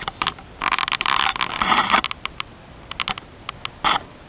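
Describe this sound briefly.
Handling noise of a GoPro camera being moved about under a car: irregular bursts of scraping and rustling with a few sharp knocks.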